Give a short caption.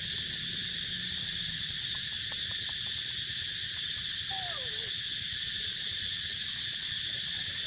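Loud, steady chorus of insects in the forest.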